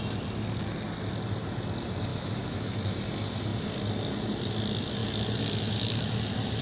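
Steady car and traffic noise heard from inside a car: a low engine hum under an even road-noise haze.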